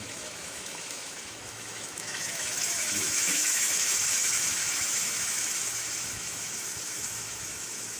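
Water poured from a steel mug into a hot pot of fried vegetables and masala, hissing and sizzling. The hiss swells about two seconds in, then slowly dies down.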